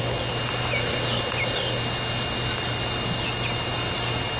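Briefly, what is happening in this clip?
A golf club striking a ball off the tee.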